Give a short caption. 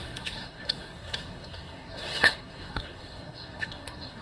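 Close mouth sounds of a person eating soup and rice.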